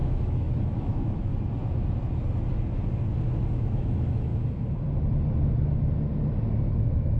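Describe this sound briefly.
Kenworth T800 dump truck's diesel engine running steadily at highway cruising speed, heard inside the cab as a constant low drone over road noise.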